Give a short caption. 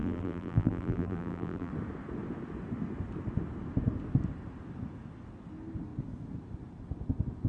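Distant aerial fireworks.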